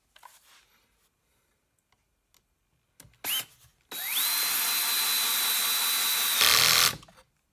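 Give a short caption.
Cordless drill/driver driving two screws into a pine board.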